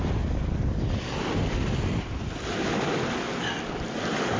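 Wind buffeting the microphone, with small waves washing at the shoreline, and one light click near the end.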